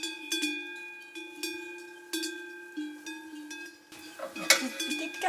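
Cowbells clanking irregularly as cows move, about two strikes a second, each ringing on with the same set of tones. Near the end some clatter and rustling join in.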